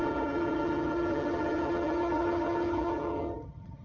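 Horn of miniature-railroad locomotive #2502 giving one long, loud blast of several notes at once, which cuts off about three and a half seconds in.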